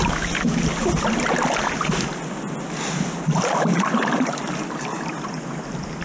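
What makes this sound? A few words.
kayak paddle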